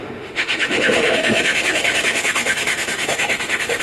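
Cloth buffing a leather knife sheath: a fast, steady run of quick rubbing strokes, many a second, faint and hissy, starting about half a second in.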